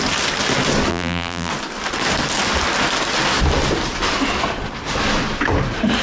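Black plastic trash bag rustling and crinkling as it is handled and dragged.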